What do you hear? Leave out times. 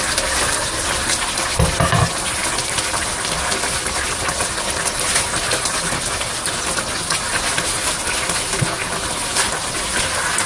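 Chicken stew in tomato sauce simmering in a nonstick wok.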